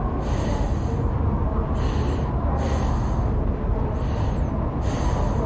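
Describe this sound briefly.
Library ambience.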